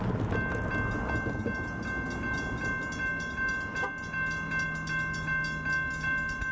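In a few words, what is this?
crossing bell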